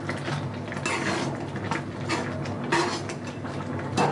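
Steel ladle stirring wet carrot halwa in a metal pan, scraping and knocking against the pan several times about a second apart, with a squelch from the milky mixture as it is turned.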